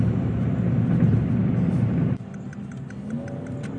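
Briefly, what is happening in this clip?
Road and engine noise inside a moving car.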